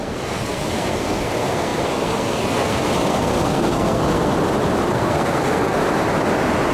At the beach, Sound of the waves
Zoom H6 +RodeNT4
福建省, Mainland - Taiwan Border, 15 October 2014